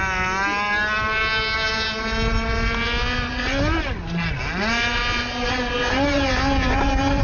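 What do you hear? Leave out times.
Radio-controlled power boat's motor running at speed.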